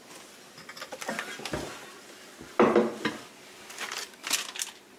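Casserole dishes knocking and scraping against each other and the wooden shelf as they are stacked in a cabinet, with a handful of separate knocks and the loudest about three seconds in.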